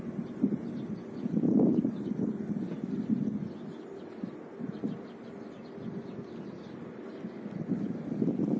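Wind buffeting the phone's microphone, coming and going in gusts, louder about a second in and again near the end.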